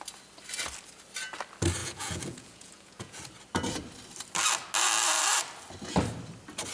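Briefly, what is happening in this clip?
Shovel blade scraping and knocking into hard, rocky dirt and gravel under a wall's bottom plate.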